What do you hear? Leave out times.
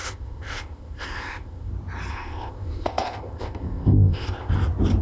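A black marker drawing on a cardboard box in a series of faint, short scratchy strokes.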